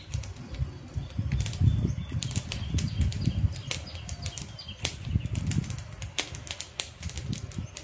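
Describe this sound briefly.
Wood campfire crackling, with many sharp irregular snaps and pops over a low, uneven rumble of flame.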